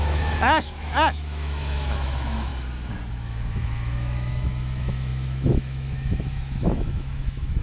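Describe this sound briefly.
Footsteps striding through tall grass, a steady run of soft crunches.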